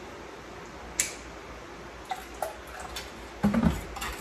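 Vinegar poured into milk in a steel pot to curdle it for paneer, with a sharp click about a second in and a few lighter ticks and taps as a spoon stirs against the pot. A short low bump near the end.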